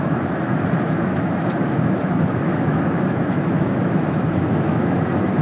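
Steady road noise inside a moving car's cabin: tyres running on a snow-covered road, with the engine's hum beneath.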